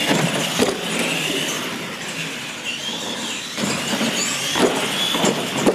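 Electric R/C monster trucks racing across a concrete floor, their motors whining and rising and falling in pitch with the throttle. There are a few sharp knocks as they hit and land off the wooden jump ramps, the loudest near the end.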